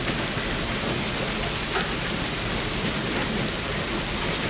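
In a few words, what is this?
rain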